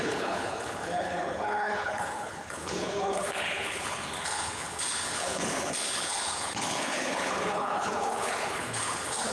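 Table tennis rally: the ball clicking off paddles and table in quick alternation, with voices talking in the background.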